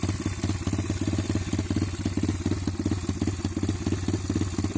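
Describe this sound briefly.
Stomp 140 pit bike's single-cylinder four-stroke engine idling steadily.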